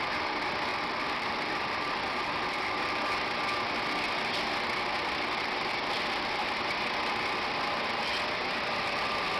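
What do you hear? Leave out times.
Wet-type peanut peeling machine running steadily: a continuous mechanical whir from its motor and belt-driven peeling rollers as soaked peanuts feed through.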